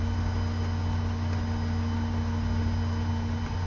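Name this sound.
hum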